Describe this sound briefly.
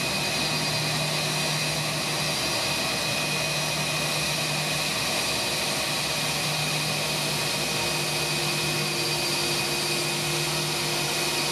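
Airbus A320's IAE V2500 turbofan engines running at idle with a steady high whine and hum as the airliner taxis in.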